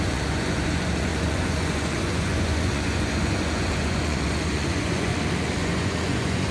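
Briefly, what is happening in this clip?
A diesel-hauled passenger train's coaches moving slowly past along the platform: a steady low engine hum over an even rumble, with no distinct wheel clicks.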